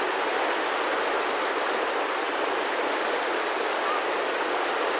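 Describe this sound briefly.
Wide, shallow river flowing over stones and small riffles: a steady, even rush of water.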